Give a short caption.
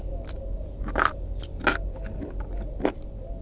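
A person chewing a crunchy snack, close to the microphone.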